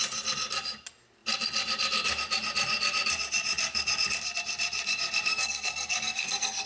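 Magic Saw hand saw's thin rod blade sawing through steel nails in a wooden board: rapid, even back-and-forth rasping strokes with a steady high metallic ring over them. The strokes stop briefly about a second in, then carry on.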